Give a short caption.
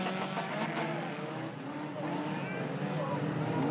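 Several banger racing cars' engines running hard together, their pitch rising and falling as they rev and lift off, with tyres skidding on the track.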